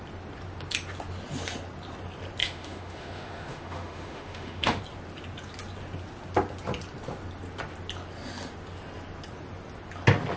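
Close-miked eating sounds: sporadic wet mouth clicks and chewing, then king crab leg shell being cracked and pulled apart by hand, the loudest sharp crack near the end. A low steady hum sits underneath.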